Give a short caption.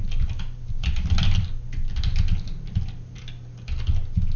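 Computer keyboard typing.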